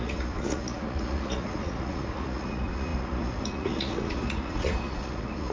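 Wet mouth sounds of someone biting and chewing a large chunk of soft, fatty pork held in the hands: scattered short smacks and clicks over a steady low hum.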